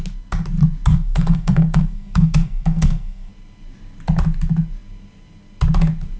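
Typing on a computer keyboard: runs of quick keystroke clicks, with a pause of about a second midway before the typing resumes.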